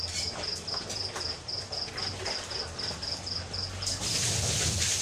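An insect chirping steadily, a high short chirp repeated about four times a second. About three and a half seconds in, a louder hiss rises for two seconds and drowns the chirping, then fades.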